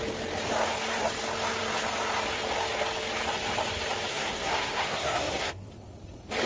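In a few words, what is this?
pressure washer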